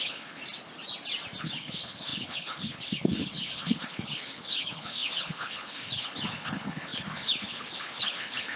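A flock of house sparrows chirping non-stop, many short downward chirps overlapping one another, with a few soft low thumps in between.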